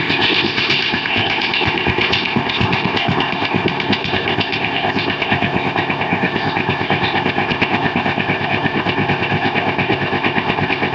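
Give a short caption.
Power tiller's single-cylinder diesel engine running steadily under load in a fast, even beat.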